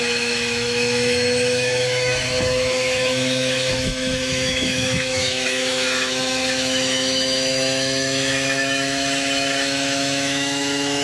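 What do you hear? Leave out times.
Wrecked washing machine's electric motor still running on its own, a steady whining hum.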